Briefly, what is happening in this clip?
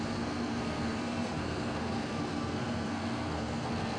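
Steady jet engine and airflow noise inside the cockpit of a Su-30MKI fighter in flight, a loud constant rush with a steady low hum running under it.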